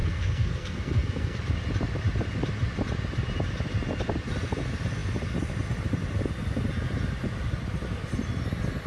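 Steady road and engine noise heard from inside a moving car's cabin, with frequent light knocks.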